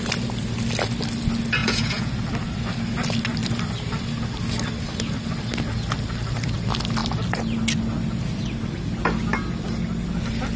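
A large pot of oxtail soup boiling: a steady low bubbling rumble with scattered sharp clicks and pops.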